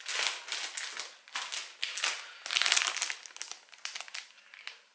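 Clear cellophane plastic sleeve around large sticker decals crinkling in irregular bursts as it is handled, dying down near the end.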